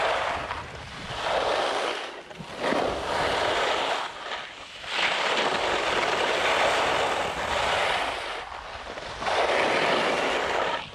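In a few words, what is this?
skis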